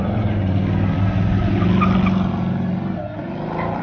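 Vintage racing car's engine running hard under acceleration as it passes through a bend. The sound is loudest about two seconds in and then fades as the car pulls away.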